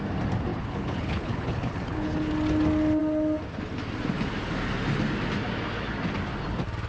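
Miniature railway train running along the track. About two seconds in, the locomotive gives one steady toot lasting about a second and a half.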